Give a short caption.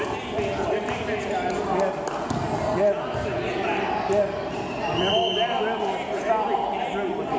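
A basketball bouncing on a hardwood gym floor, under steady overlapping chatter from players and spectators.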